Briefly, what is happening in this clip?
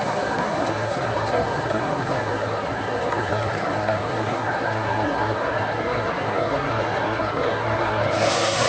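Horizontal boring mill running steadily as it mills a steel weldment, a continuous machine hum of spindle gearing and cutting.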